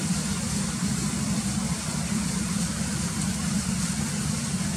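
Iwatani Primus P-153 canister gas stove burning under a metal pot, its burner giving a steady, unbroken roar.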